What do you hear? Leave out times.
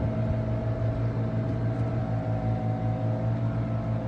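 A steady low mechanical drone from a running motor, with a fainter steady hum above it, unchanged throughout.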